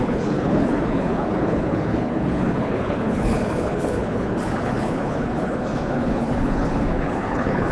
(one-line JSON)
{"title": "Juan Nepomuceno, Villa del Juncal, León, Gto., Mexico - Caminando por el interior del centro comercial Plaza Mkdito.", "date": "2021-11-01 14:06:00", "description": "Walking inside the Plaza Mkdito shopping center.\nThere are several shops of all kinds and places to eat.\nI made this recording on November 1st, 2021, at 2:06 p.m.\nI used a Tascam DR-05X with its built-in microphones.\nOriginal Recording:\nType: Stereo\nCaminando por el interior del centro comercial Plaza Mkdito.\nHay varias tiendas de todo tipo y lugares para comer.\nEsta grabación la hice el 1 de noviembre de 2021 a las 14:06 horas.\nUsé un Tascam DR-05X con sus micrófonos incorporados.", "latitude": "21.15", "longitude": "-101.69", "altitude": "1822", "timezone": "America/Mexico_City"}